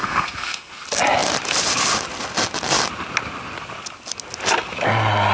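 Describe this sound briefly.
Hand digging in soil full of tree roots: repeated chops and scrapes of a long-handled digging tool.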